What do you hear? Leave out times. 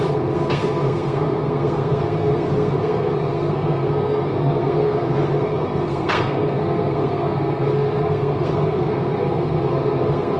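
A steady mechanical hum, such as a kitchen appliance or fan running.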